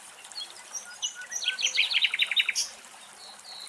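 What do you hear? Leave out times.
Common nightingale singing.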